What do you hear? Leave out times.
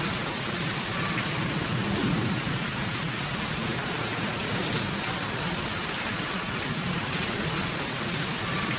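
Heavy rain pouring steadily.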